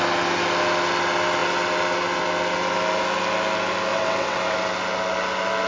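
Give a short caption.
Powered parachute's engine and caged pusher propeller passing close overhead.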